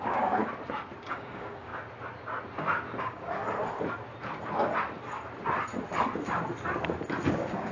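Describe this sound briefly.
Two dogs at rough play, chasing and wrestling.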